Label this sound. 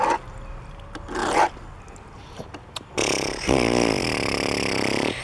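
human voice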